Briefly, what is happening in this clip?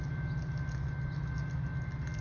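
Distant CN SD75I diesel locomotive approaching, its EMD 16-cylinder engine heard as a steady low drone, with faint scattered clicks over it.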